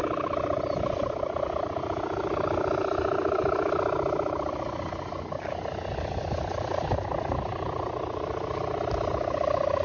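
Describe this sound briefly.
Kite hummer (sendaren) with a 0.25 mm mica ribbon, strung on a bow over a flying bat kite, buzzing in the wind.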